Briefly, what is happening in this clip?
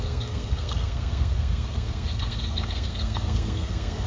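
Outdoor ambience dominated by a steady low rumble of distant road traffic.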